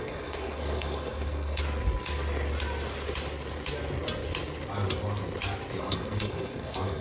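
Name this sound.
kitchen scissors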